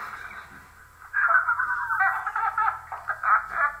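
Film trailer soundtrack playing from computer speakers and picked up faintly by the room microphone, thin and tinny with only the midrange coming through; it grows louder about a second in.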